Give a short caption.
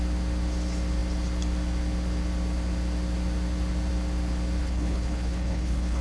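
Steady electrical mains hum, a low buzz with a row of higher overtones, holding at an even level.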